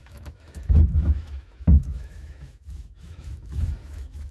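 Wood knocking and rubbing as a timber boat stringer is handled and pushed into place in the hull, with two heavier dull thumps about a half and one and a half seconds in.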